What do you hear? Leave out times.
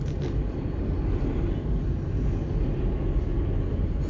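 Steady low rumble of a car's engine and road noise heard from inside the cabin while driving.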